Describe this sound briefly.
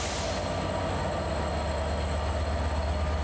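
Locomotive-hauled passenger train, a Transport for Wales set of coaches, rolling slowly through the platform with a steady low hum and the run of its wheels.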